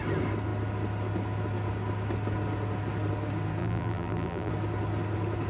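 3D printer running while it prints: a steady mechanical hum with several faint, constant whining tones over it.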